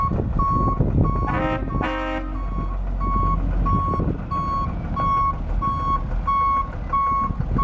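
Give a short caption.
1998 International 4700 water truck with its DT466 diesel engine running as it moves around.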